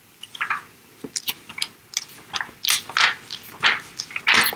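Thin Bible pages being flipped, rustling and crinkling in a string of short, irregular crackles, loudest near the end. The thin pages are sticking together as they are turned.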